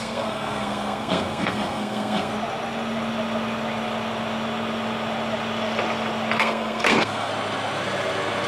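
A steady low hum from an idling vehicle engine, with a few faint clicks and a sharp knock about six and a half seconds in, after which the hum stops.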